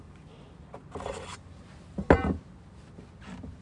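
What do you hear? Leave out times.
Handling noises while a caught bass is being measured on a boat deck: a brief scraping rustle.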